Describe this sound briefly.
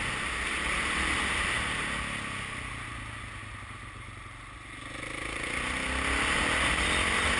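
KTM 690 Enduro's single-cylinder four-stroke engine on the move, repeatedly picking up and easing off through a run of bends.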